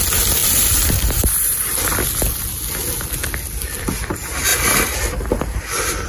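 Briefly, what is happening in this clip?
The tail of a snow slide off a roof.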